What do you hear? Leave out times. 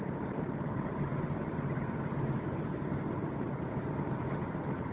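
Steady engine drone and tyre noise inside a vehicle's cab while it drives on a snow-covered motorway, with a constant low hum running under it.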